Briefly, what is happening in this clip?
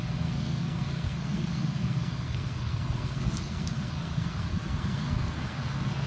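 A steady low mechanical hum.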